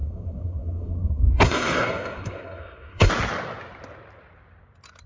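Two shots from a US M1 .30 caliber carbine, about a second and a half apart, each followed by a long echo dying away over about a second. A few faint clicks near the end.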